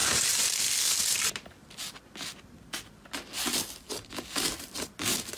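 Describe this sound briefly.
Hands squeezing and pressing fluffy slime, with soft irregular sticky crackles.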